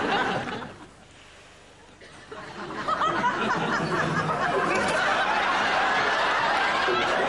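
A studio audience laughing, swelling up about two and a half seconds in and carrying on steadily.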